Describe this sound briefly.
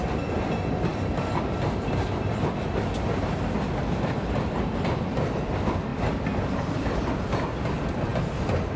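EMD GP7 diesel locomotive and its freight cars rolling across a wooden trestle: a loud, steady rumble with wheels clicking over the rail joints.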